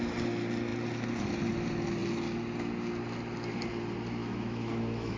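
Walk-behind lawn mower engine running steadily as it is pushed through grass, with an even hum.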